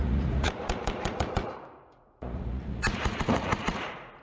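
Rapid 9mm gunfire on an indoor range, each shot ringing off the walls. First comes a fast string of about six shots from a Glock 22 pistol converted to 9mm. After a break there is another fast string of about seven shots from a 16-inch AR-9 pistol-caliber carbine.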